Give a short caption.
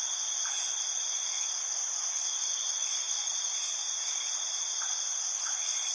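Steady, high-pitched chorus of trilling insects.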